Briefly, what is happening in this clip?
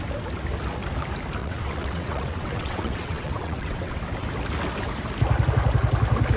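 Shallow mountain stream rushing over stones, a steady hiss of water.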